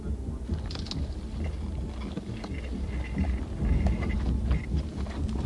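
Footsteps and boot scuffs on loose rock and gravel, with small clicks of stones, over a low wind rumble on the microphone.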